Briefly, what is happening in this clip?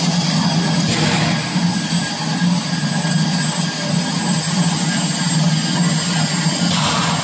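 Tube chain conveyor running: its drive and the disc chain moving through the steel tubes and around the corner wheels make a steady mechanical hum with a thin high whine.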